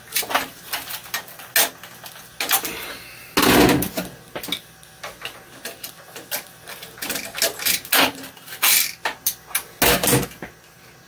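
Clicks and knocks of hands and a wire stripper working the wires at an electric water heater's thermostat, with a louder knock about three and a half seconds in and two more close together near the end.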